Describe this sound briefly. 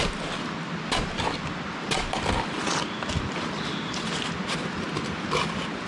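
Digging a small grave in the ground.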